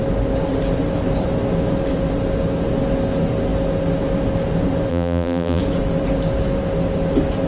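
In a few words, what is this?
machine hum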